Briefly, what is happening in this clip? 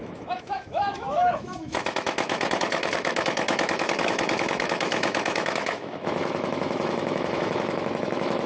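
Automatic weapons fire at close range.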